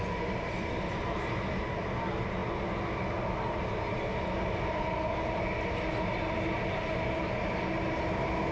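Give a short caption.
Metro train running at speed, heard from inside the passenger car: a loud, steady rumble and rail roar with a steady high whine over it.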